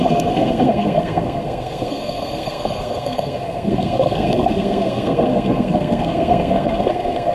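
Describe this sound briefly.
Scuba diver breathing through a regulator underwater.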